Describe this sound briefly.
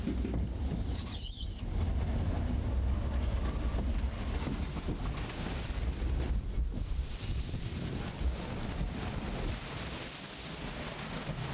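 Log flume boat riding through its water channel: a steady rush of flowing and splashing water.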